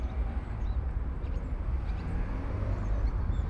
Blackbird and Siren, Altitude, Brussels - Blacbird and Siren, Altitude 100, Brussels
Blackbird and Siren, Altitude 100, Brussels. Merle et Sirène à l'Altitude 100.
Forest, Belgium, 27 January 2009